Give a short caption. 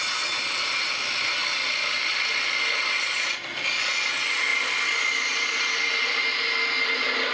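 Turning tool cutting a spinning wooden spindle on a lathe: a continuous scraping hiss as shavings peel off the wood, over a steady machine whine.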